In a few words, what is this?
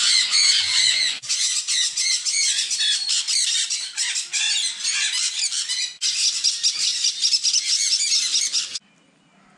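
conure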